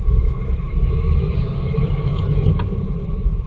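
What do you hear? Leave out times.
Steady low rumble on a nest-box camera's microphone.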